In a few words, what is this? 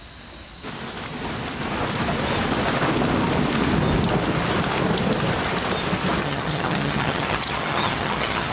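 rain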